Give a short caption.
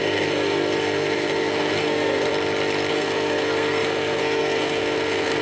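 Aquarium air pump running with a steady buzzing hum over a hiss.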